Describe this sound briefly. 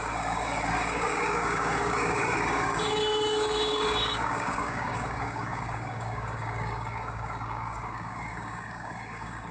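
Diesel tractor engine running steadily while pulling a cultivator through the soil.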